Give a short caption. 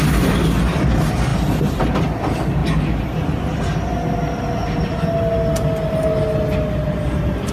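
MRT train running along an elevated track, heard from inside the carriage: a steady rumble of wheels on rails.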